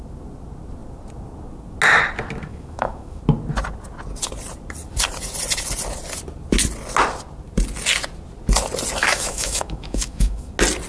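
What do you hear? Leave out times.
Wooden spoon stirring dry flour in a mixing bowl.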